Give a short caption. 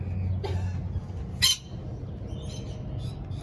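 Lorikeets screeching.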